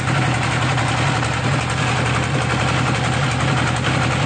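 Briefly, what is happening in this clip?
Stationary engine driving a sawmill band saw through V-belts and a pulley, running steadily with a low hum.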